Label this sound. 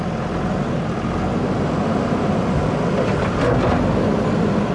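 backhoe loader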